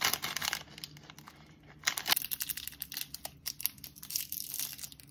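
Plastic snack wrapper crinkling and being torn open: many small crackles, with the busiest stretches in the first second and again about two seconds in.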